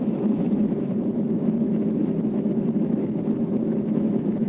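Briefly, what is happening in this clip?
Jet airliner cabin noise on approach: a steady, unchanging low drone of engines and rushing air.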